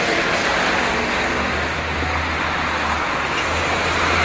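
Outdoor city ambience: a steady low engine rumble from passing motor traffic over a wash of distant noise, the rumble swelling slightly in the second half.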